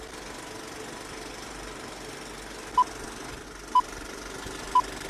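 Old film projector running steadily under a film-leader countdown: three short beeps a second apart, then a fourth, higher beep a second later.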